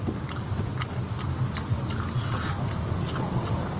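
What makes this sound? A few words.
chewing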